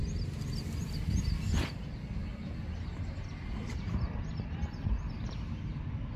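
Small birds chirping in short repeated notes over a steady low rumble.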